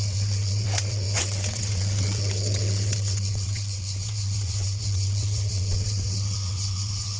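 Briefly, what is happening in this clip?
A steady, high-pitched insect chorus, over a constant low hum. A few faint crackles of dry leaf litter come through now and then.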